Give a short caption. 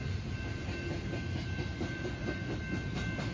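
Double-stack intermodal well cars rolling past.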